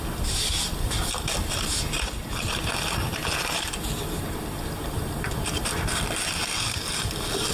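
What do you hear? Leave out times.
A cat clawing at a dry leaf wedged in a gap of a white window frame.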